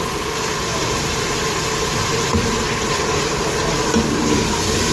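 Spiced tomato-onion masala sizzling steadily in oil, fully fried with the oil separated. A steel spoon stirs it and clicks against the pot twice, about two and a half and four seconds in.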